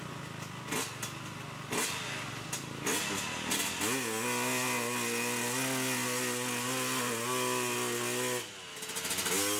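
Small dirt bike engine revving under load, its note held steady for about four seconds. Near the end the engine note drops twice and picks up again as the throttle is let off and opened.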